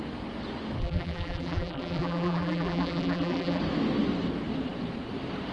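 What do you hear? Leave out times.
British Rail Class 45 'Peak' diesel locomotive, with its Sulzer twelve-cylinder engine, running steadily as it approaches hauling passenger coaches, growing a little louder as it nears.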